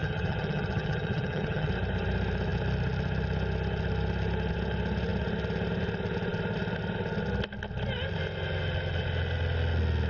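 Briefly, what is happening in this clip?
BMW R 1150 GS's air/oil-cooled boxer twin running under way, with wind and road noise.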